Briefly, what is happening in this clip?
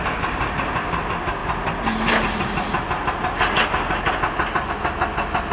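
Diesel engines of heavy quarry machinery running, a wheel loader and an excavator, with a steady rumble.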